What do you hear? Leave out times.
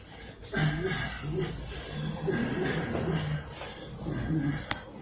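A man's faint voice and breathing in a small room.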